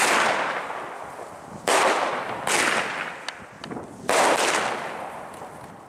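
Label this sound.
fireworks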